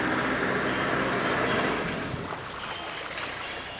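Narrowboat engine running steadily at low speed, with a rushing noise over it that is loudest for the first two seconds and then dies down.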